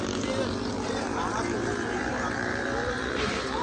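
An engine running steadily, a low even drone, with faint voices of people talking in the background.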